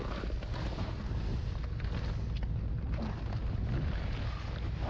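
Plastic salt bags and plastic wrapping rustling and crinkling as hands rummage through them, over a steady low rumble.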